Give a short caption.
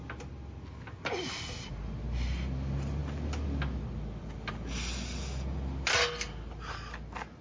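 Heavy strongman yoke being carried through step-ups: a few sharp metal clanks.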